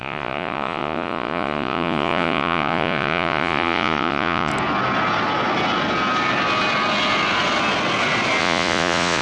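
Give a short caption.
Twin-engine Airbus A320-family jet airliner at take-off power, lifting off and climbing out overhead.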